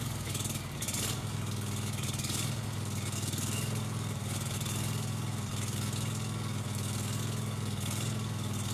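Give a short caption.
Kawasaki small engine on a DR brush cutter being started on choke.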